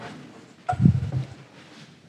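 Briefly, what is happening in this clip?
Matted photographic prints and mount boards being slid and set down on a table, rustling.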